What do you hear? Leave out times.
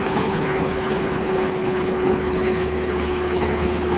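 Scania K230UB city bus driving at speed, heard from inside the passenger cabin: engine and ZF Ecomat automatic gearbox running with a steady drivetrain whine over road noise.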